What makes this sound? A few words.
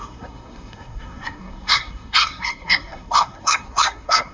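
animal calls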